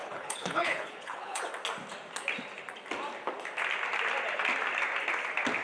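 Table tennis rally: quick, sharp clicks of the celluloid ball off the bats and the table, with voices calling out. About two-thirds of the way in, a steady crowd noise rises as the point ends.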